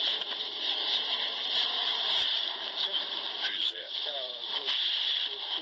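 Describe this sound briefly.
A loud, steady radio-style hiss with muffled, indistinct voices in it, as heard over a police wireless microphone transmission.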